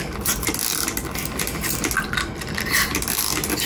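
Hand-pump spray bottle squirting water onto a toy car: several quick hissing sprays with the click of the trigger.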